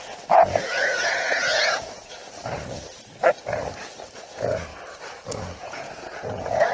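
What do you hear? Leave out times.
Hog dogs holding a caught wild hog at close range: animal cries and barking in stretches.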